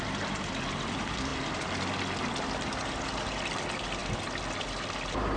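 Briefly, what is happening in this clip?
Water running from fountain spouts and pipes, splashing into stone and concrete troughs.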